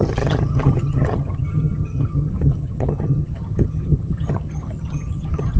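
Wind rumbling on the microphone, with scattered light knocks and clicks of rod, reel and boat handling while a big bass is being played in, and a faint broken high whine.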